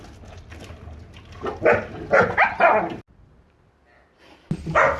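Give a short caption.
Dogs in wire-mesh kennels barking.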